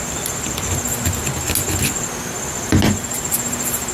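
Rag rubbing and handling noise as a small lawnmower carburetor body is wiped by hand, with a few light clicks and one loud knock about three seconds in.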